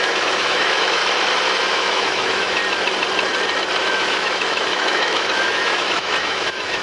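Porsche Panamera's turbocharged 3.0-litre petrol V6 running with the accelerator lightly pressed, a rapid ticking over the engine note that quickens with engine speed. The mechanic suspects piston scuffing or a faulty rocker arm rather than a bearing.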